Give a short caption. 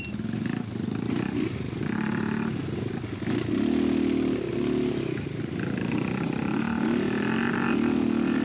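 Honda Wave 125 underbone motorcycle, set up for trail riding, with its single-cylinder four-stroke engine running under load; the revs rise and fall in several swells. Knocks and rattles from the bike run through it.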